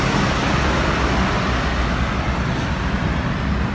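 Steady outdoor urban background noise: an even hiss over a low rumble, with no distinct event.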